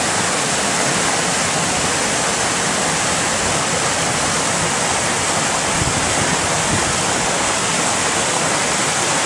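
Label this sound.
floodwater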